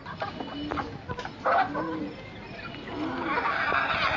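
Backyard desi chickens clucking in short, low, repeated calls, with a few sharp clicks. The calls grow busier and louder in the last second or so.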